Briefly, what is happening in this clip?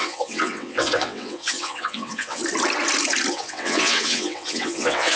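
Tap water running into a sink and splashing over wet cloth as hands rinse and squeeze dye-soaked fabric.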